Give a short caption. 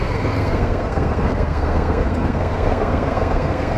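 Triumph Tiger's three-cylinder engine running at low speed on a dirt track, a steady low rumble.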